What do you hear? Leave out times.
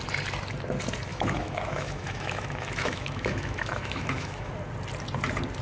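Pot of vegetable soup with greens, crayfish and meat being stirred: wet squishing and sloshing.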